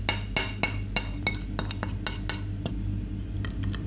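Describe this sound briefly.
Metal spoon clinking against a ceramic bowl and plate while spices are pushed in and stirred into olive oil.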